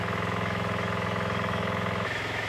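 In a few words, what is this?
diesel engine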